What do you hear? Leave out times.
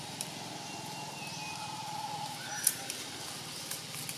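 Dry leaf litter and twigs crackling as macaques move about on the forest floor, with a few sharp snaps.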